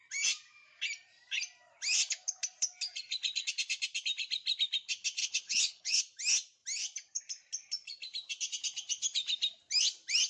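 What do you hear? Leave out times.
Long-tailed shrike (cendet) singing hard: a fast, continuous run of sharp chattering notes and rapid trills.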